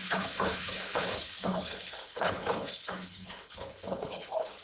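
Diced onions sizzling as they fry in a wok, stirred with a wooden spoon that scrapes and knocks against the pan about twice a second.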